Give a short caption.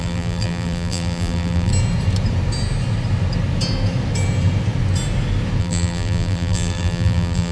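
Car cabin noise while driving slowly down a rough mountain road: a steady low rumble of engine and tyres, with scattered light clicks and rattles.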